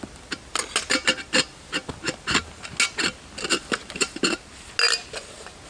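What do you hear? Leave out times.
Metal camp cookware and gear clinking and rattling as it is handled, in irregular bunches of sharp clinks, a few of them ringing briefly.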